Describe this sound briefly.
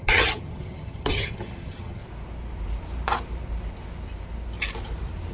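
Metal tongs tossing and stirring rice noodles in a large aluminium wok, clinking and scraping against the pan at irregular moments. The noodles sizzle faintly underneath.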